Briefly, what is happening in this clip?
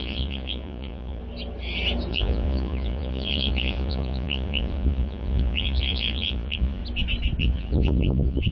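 Flock of American goldfinches twittering, with rapid clusters of short high chirps throughout over a steady low hum.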